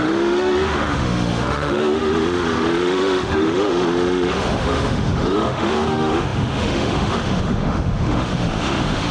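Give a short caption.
Yamaha motocross bike engine heard from on board, revving up and falling off again and again as the throttle is worked, over steady wind noise.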